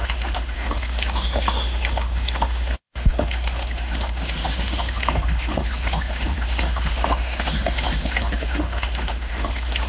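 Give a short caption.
An animal lapping and slurping liquid from a metal bowl: wet, irregular small clicks over a steady hiss and low hum.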